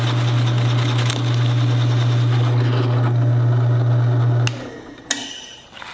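A 12-inch Ryobi benchtop drill press runs with a steady motor hum while a large Forstner bit bores into a wooden board. The hum stops about four and a half seconds in and the sound dies away, with one sharp click shortly after.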